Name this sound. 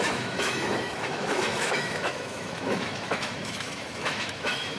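freight train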